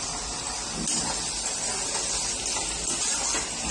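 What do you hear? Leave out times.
Ground garlic paste frying in hot oil with whole spices.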